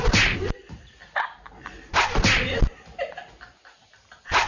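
A man and a woman laughing hard, in three loud breathy bursts about two seconds apart.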